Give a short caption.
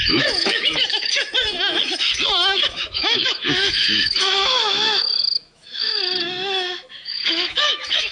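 Laughter, the voices wavering quickly up and down, over a high chirping that repeats in short spells.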